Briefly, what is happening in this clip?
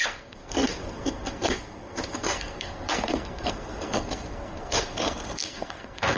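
A taped cardboard shipping box being cut open with a utility knife: the blade scrapes and slices through packing tape and cardboard, and pieces of the box are torn and pulled back, in irregular sharp clicks, scrapes and rustles.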